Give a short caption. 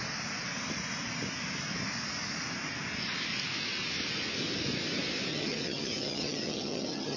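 Ocean surf breaking and washing up a black sand beach.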